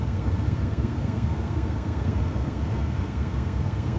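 Steady low rumble of a car's cabin background noise, with no distinct tone or sudden sound.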